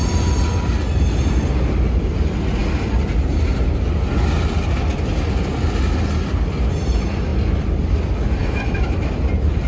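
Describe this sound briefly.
Loaded coal hopper cars of a freight train rolling past, a steady low rumble of steel wheels on rail with faint high tones coming and going.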